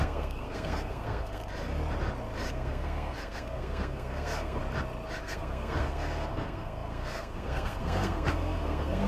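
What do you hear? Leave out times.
A motor vehicle's engine working on a rocky off-road track, a deep uneven rumble with scattered sharp clicks and knocks.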